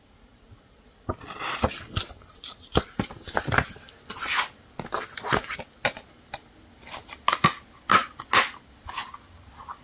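Hands handling a plastic Blu-ray case and its paper booklet: a run of paper rustles and light plastic clicks, then two sharp snaps about half a second apart as the case is shut.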